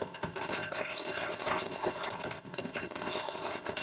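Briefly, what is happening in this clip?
Metal wire whisk stirring water and hard candies in a glass bowl, its wires rattling and clinking against the glass in a steady run to dissolve the candy.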